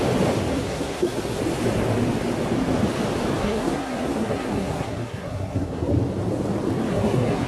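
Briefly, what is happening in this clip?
Steady rushing ambience of ocean surf with a low rumble underneath.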